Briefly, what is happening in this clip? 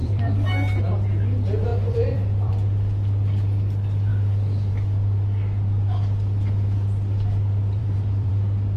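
A steady low hum that does not change in level throughout.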